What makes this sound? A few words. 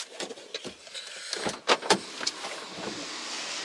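fuel pump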